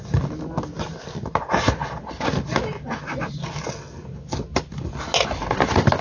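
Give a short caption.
Cardboard box being opened by hand: irregular scraping, tapping and tearing of cardboard and packing tape as the tape is slit with a serrated knife and the flaps are pried apart.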